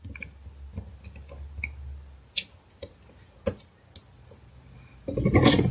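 Light clicks and taps of small phone parts being handled and set down on a table, scattered irregularly, with a louder scuffing sound near the end.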